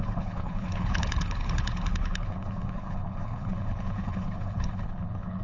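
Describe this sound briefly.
Caterpillar D10T bulldozer's diesel engine running steadily under load as it pushes coal, heard from on the machine.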